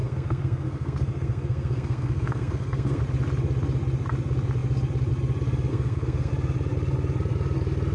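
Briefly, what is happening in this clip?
Motorcycle engine running steadily while riding, with light rattling and clatter from the bike.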